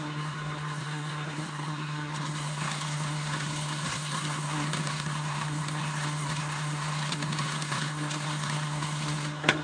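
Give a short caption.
Electric grinder running steadily with its abrasive held against a metal part, a constant motor hum under a grinding hiss.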